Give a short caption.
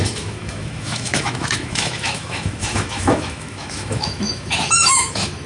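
A shih tzu making short vocal sounds, whines and yelps, among scattered sharp clicks and taps.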